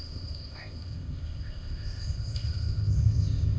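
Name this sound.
rooster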